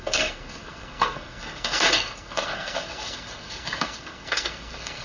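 Small cardboard box of a cheap bicycle speed computer being handled and opened: a handful of sharp, scattered clicks and taps from the box and packaging, the loudest a little over one and a half seconds in.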